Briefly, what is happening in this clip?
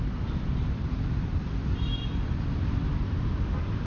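Outdoor urban riverside ambience: a steady low rumble of distant traffic.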